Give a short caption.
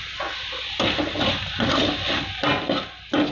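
Metal spoon scraping and knocking against a metal kadai as chopped onions are stirred and sautéed in oil, with a light sizzle underneath.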